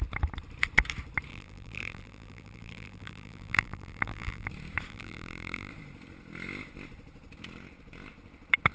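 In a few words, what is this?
dirt bike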